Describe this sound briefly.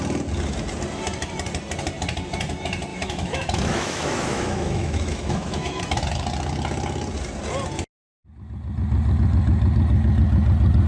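Motorcycle engine running with flamethrower exhausts firing.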